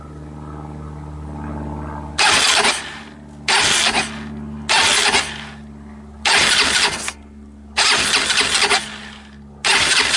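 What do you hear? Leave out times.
Electric starter of a 2008 Wildfire 300 ATV's engine cranking it over in seven short bursts, powered straight from a jump pack.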